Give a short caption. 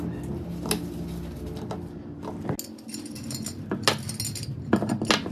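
Steel C-clamps clinking and knocking as they are set on the curved wood pieces and screwed tight: scattered separate metallic clicks and knocks.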